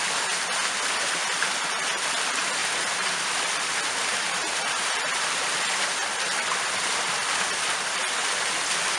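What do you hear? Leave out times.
Fountain water spouting and splashing down over stone blocks.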